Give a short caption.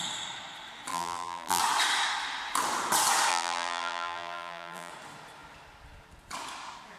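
Frontenis rally.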